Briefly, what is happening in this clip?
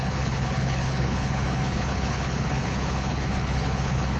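Water taxi's engine running steadily while the boat is underway: a loud, even low drone with a thin steady whine above it.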